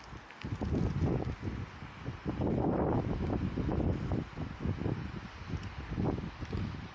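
Strong, gusty wind buffeting the microphone in a hail shower, picking up about half a second in and rising and falling in irregular gusts.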